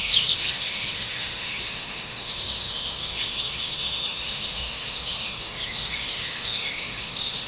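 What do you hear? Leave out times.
Outdoor wildlife ambience.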